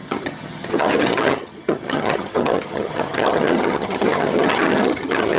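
Cardboard product boxes and a coiled plastic air hose being packed into a plastic rolling tool box: irregular rustling, scraping and light knocks of box against plastic.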